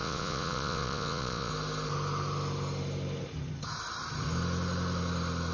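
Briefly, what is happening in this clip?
Suzuki Swift petrol engine idling with its air filter removed and the throttle body open to the air.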